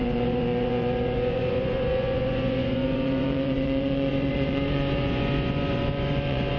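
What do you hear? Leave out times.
BMW E30 325i's straight-six engine heard from inside the race car's cockpit, under load on track.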